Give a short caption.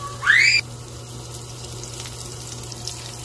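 Prawns sizzling in shallow hot oil in a nonstick frying pan.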